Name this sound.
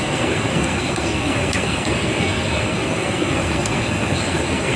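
ambience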